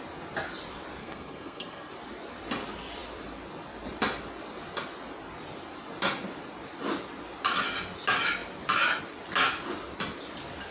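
Metal spoon and fork clinking and scraping against a ceramic plate and soup bowl while eating. There are scattered single clinks at first, then a quicker run of clinks and short scrapes in the second half.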